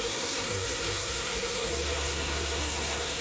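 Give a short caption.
A 14-inch Delta bandsaw with a 3-teeth-per-inch blade resawing an oak board, played back sped up: a steady high whine with a rushing cutting noise.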